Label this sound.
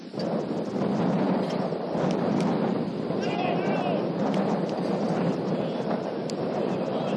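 wind noise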